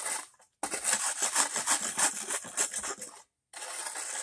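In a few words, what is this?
shovel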